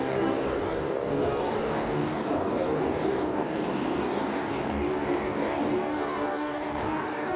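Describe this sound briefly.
Four speedway bikes' 500cc single-cylinder, methanol-fuelled engines racing.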